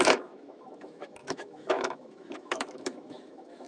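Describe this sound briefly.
Hand tools and small brass and copper valve parts clinking and knocking on a wooden workbench as thermostatic expansion valves are taken apart for scrap: irregular sharp metallic clicks and clatter.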